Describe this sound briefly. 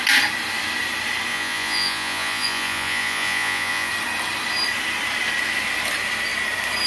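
Marbles rolling along plastic marble-run rail track.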